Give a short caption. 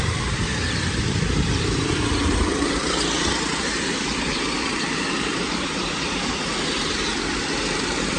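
City street traffic: a steady stream of motorbikes, auto-rickshaws and cars passing.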